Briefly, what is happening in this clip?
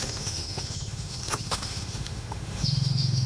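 Forest ambience.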